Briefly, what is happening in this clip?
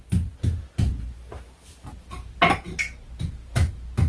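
Bricks being tapped down into fresh mortar to bring the course level.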